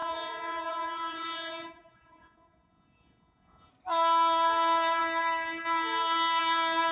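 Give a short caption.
Train horn sounding two steady blasts at one pitch.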